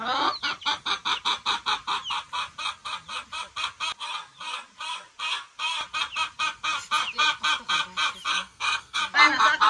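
An animal calling in a fast, even series of pulses, about six a second, without a break, growing louder near the end.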